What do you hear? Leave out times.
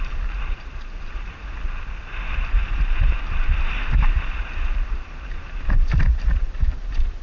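Mountain bike descending a dirt singletrack.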